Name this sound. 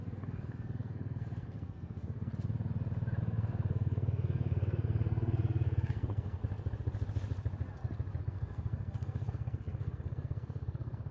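vehicle engine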